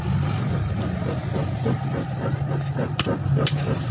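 A man chewing food close to the phone's microphone, soft mouth noises in an uneven rhythm with a couple of light clicks, over a steady low hum.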